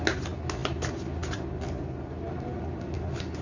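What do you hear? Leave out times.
A tarot deck being shuffled by hand: a run of short, irregular card snaps and slides over a low steady hum.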